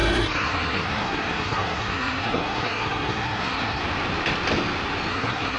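Steady, even outdoor background rumble, with a faint click or two about four and a half seconds in as a door is worked.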